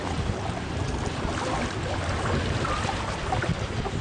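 Water rushing and churning along a water-ride flume channel around the ride boat, a steady noise.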